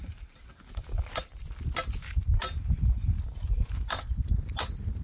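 Pickaxe head striking hard, stony soil: six sharp, separate strikes with a brief metallic ring, starting about a second in and coming roughly every half second to second and a half.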